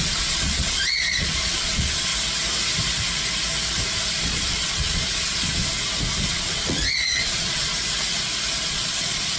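Meat browning in an oiled frying pan, sizzling with a steady hiss, with a few soft low knocks. Two short high rising chirps sound about six seconds apart.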